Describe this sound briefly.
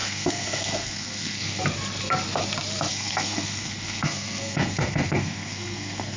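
Onion and tomato masala sizzling in oil in a saucepan while it is stirred.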